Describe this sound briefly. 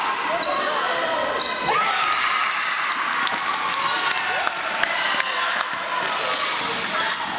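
Basketball bouncing on a gym floor during a youth game, with players and spectators shouting throughout, echoing in the hall.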